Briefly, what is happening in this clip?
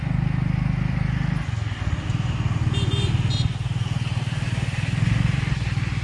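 Motorcycle engine of a Cambodian tuk-tuk (a motorbike pulling a passenger carriage) running steadily on the move.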